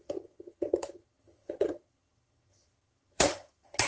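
Bread spice being shaken out of a plastic spice jar, with a few short rattling shakes in the first two seconds, then two sharp knocks about half a second apart near the end.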